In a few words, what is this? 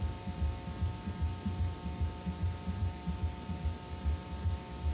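hum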